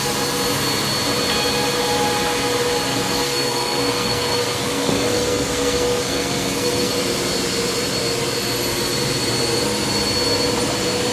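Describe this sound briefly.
Bagless upright vacuum cleaner running on carpet: a steady motor noise with a constant high whine.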